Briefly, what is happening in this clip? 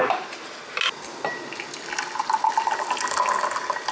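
Ice cubes clinking against the inside of a glass as iced coffee is stirred.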